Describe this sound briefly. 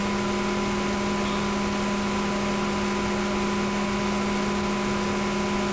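Steady hiss with a constant electrical hum made of several fixed tones.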